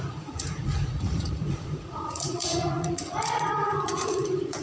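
An egg cracked on the rim of a plate and poured over marinated fish pieces: a few sharp clicks and taps, the loudest about halfway through, against near silence.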